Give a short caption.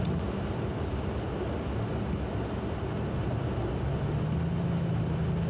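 Engine and road noise heard from inside a moving vehicle on a snow-covered road. The engine's low hum rises and falls in pitch as the vehicle changes speed, over a steady rush of tyre and wind noise.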